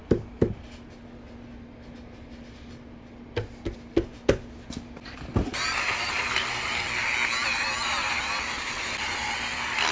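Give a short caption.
Dremel rotary tool running, its whine wavering as it grinds and cleans old material off a motorcycle engine's valve cover.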